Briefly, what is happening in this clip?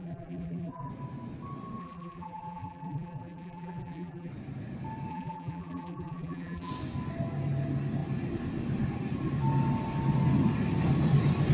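Approaching CC 206 diesel-electric locomotive, its rumble growing steadily louder as the express train nears. A slow tune of single clear tones plays faintly over it.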